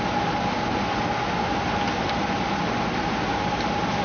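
A steady machine noise with a constant mid-pitched whine running throughout, with a few faint ticks about two seconds in and near the end.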